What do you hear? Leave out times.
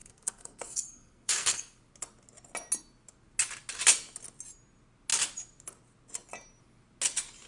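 Flat steel keyboard bars from a 1920s Monroe mechanical calculator clinking and rattling against one another as they are laid down in a pile on a table.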